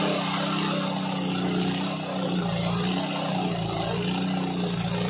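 Portable abrasive rail-cutting saw with its motor running steadily under load as the disc grinds through a steel rail, a continuous droning hum.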